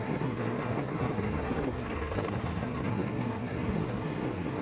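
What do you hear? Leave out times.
Automatic car wash working on the car, heard from inside the cabin: a loud, steady rush of water and machinery.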